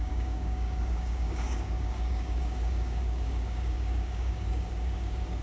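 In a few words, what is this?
diesel locomotive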